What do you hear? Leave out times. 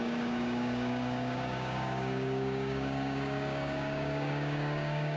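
Hyundai Veloster N 2.0 T-GDI turbocharged four-cylinder engine, fitted with an open intake, running under load on a chassis dynamometer in fourth gear. Its pitch climbs slowly.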